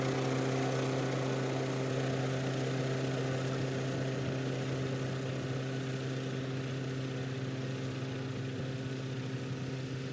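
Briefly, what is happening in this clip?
Tractor engine running steadily while it drives away with a Niplo MP330 broadcast spreader throwing fertiliser, its even hum fading as it goes.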